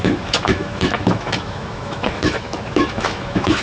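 Rubber playground ball bouncing on a concrete driveway and being slapped back and forth by hands: a string of about eight sharp smacks at uneven spacing.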